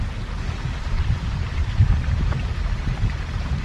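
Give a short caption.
Koi pond's waterfall and babbling brook: water splashing and trickling steadily, with a deep rumble beneath.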